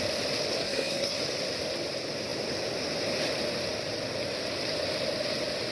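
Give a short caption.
Steady rushing of the flood-swollen river rapids and the Athirappilly waterfall in spate.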